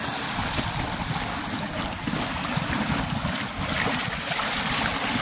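Wind buffeting the microphone in low gusts over the steady rushing hiss of a flowing creek.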